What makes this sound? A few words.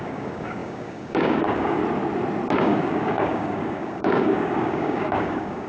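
fireworks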